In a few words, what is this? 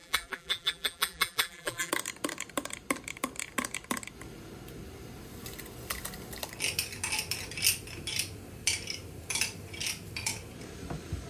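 spoon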